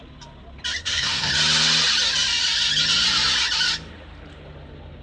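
Small off-road 4x4 revving as it drives through a muddy puddle, its engine rising and falling twice. A loud hiss of spinning tyres churning water and mud starts abruptly about a second in and cuts off sharply about three seconds later.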